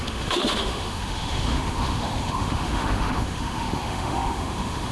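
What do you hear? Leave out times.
Collapsible fishing bucket dipped into a reservoir's edge to refill it with fresh water, the water gurgling and sloshing as it fills.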